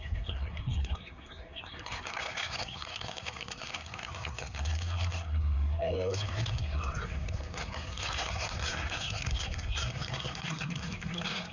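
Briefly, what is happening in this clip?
Waterfowl calling, with a few short calls.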